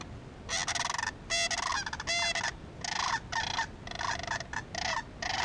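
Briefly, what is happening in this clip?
A pair of sandhill cranes calling together in loud, rolling, rattling calls.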